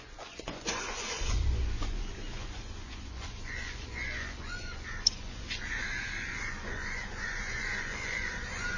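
A vehicle engine starts about a second in, then runs on with a steady low rumble.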